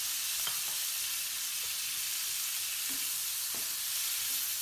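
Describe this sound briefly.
Sliced bamboo shoots dropped into hot oil with garlic in a wok, sizzling loudly and steadily as they stir-fry. In the later part a few sharp clicks of a utensil against the pan break through the sizzle.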